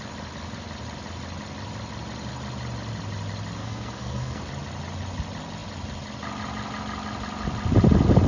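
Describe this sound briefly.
2006 Toyota Corolla's 1.8-litre VVT-i four-cylinder engine idling steadily, heard from over the open engine bay. It is running just as it should, a healthy idle.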